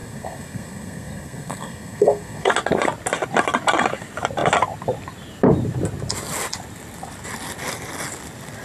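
A clear plastic water bottle handled close by: crackling and crinkling for about two seconds, then one heavy thump on the wooden plank table about five and a half seconds in, followed by faint rustling.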